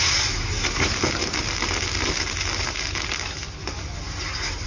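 Fireworks castle (castillo de pirotecnia) burning: a dense, continuous crackling and hissing of sparks from its pyrotechnic frames and wheels.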